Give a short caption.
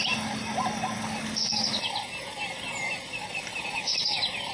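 Birds calling.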